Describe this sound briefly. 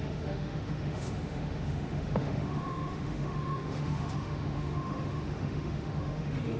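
Busy exhibition-hall background: a steady low hum under a wash of crowd chatter.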